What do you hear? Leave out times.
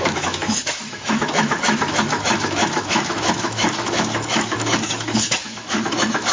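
5 HP Galloway round-rod hit-and-miss single-cylinder engine running.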